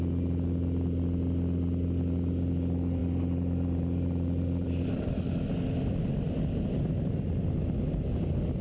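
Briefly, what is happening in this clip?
Engine and propeller of a small jump plane droning inside the cabin, a loud, steady low hum with several held tones.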